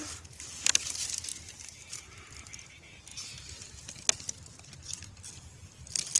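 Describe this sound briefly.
Dry vine stems and fallen leaves rustling and crackling as they are pushed aside by hand, with a few sharp snaps.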